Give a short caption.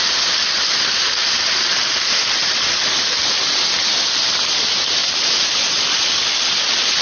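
Mountain waterfall cascading down a steep rock face and splashing onto loose rock, a steady rushing that holds at one level throughout.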